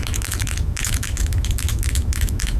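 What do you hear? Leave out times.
Long false fingernails tapping and clicking against each other close to the microphone.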